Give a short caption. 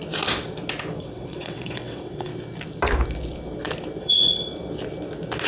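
A deck of tarot cards being shuffled by hand, with scattered papery clicks and flicks of the cards, a few louder snaps.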